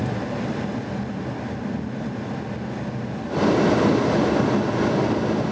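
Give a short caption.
In-cabin driving noise of a 2015 Ford Mustang EcoBoost with the windows up and the air conditioning running: steady road and tyre noise over the 2.3-litre turbocharged four-cylinder's low hum.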